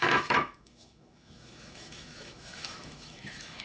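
Hands handling an adhesive silk-screen stencil against a rough wooden board. There is a short, loud rustle and knocking in the first half second, then only faint handling sounds.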